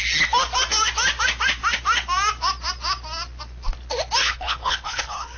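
High-pitched laughter in quick, repeated bursts, rising and falling in pitch, over a steady low hum.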